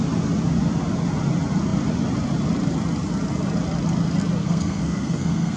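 Steady low rumbling noise with a faint hum, unchanging throughout.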